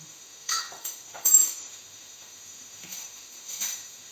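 Chicken filling sizzling gently in a nonstick frying pan, with a few short clinks and clatters of utensils and containers being handled, the loudest about one and a half seconds in.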